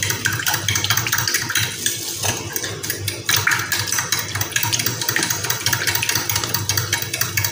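Fork stirring in a glass bowl of milk and sugar: a steady run of faint, quick clicks and scrapes as the sugar is mixed in to dissolve.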